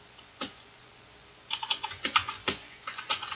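Typing on a computer keyboard: one keystroke a little under half a second in, then a quick run of keystrokes from about one and a half seconds in.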